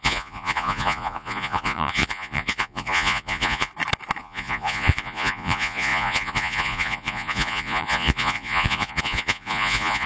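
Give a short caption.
Continuous rubbing, rattling and knocking of a GoPro Hero2 in its waterproof housing, loosely fixed under a Doberman's chin and jostled as the dog moves and runs; a dense run of clicks and scrapes without a pause.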